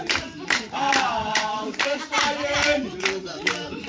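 A group singing together to steady hand-clapping, about two claps a second.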